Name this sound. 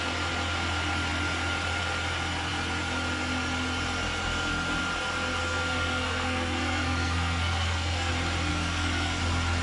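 polisher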